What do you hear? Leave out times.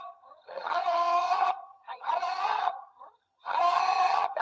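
A man shouting in Arabic at the top of his voice, in several long, strained cries broken by short pauses.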